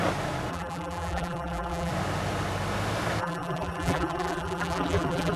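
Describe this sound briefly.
Jeep Cherokee XJ crawling over a rocky trail: engine running at low speed with tyres grinding and knocking over rocks.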